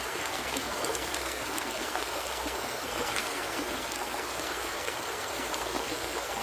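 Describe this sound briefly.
Steady rushing of flowing water, like a nearby stream.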